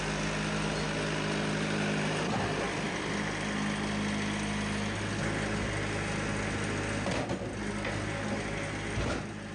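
Wood-Mizer portable sawmill's engine idling steadily, with a few sharp knocks as the log handling moves the cant against the clamps.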